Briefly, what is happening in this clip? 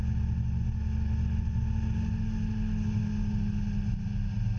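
Vehicle engine running steadily while driving along a road.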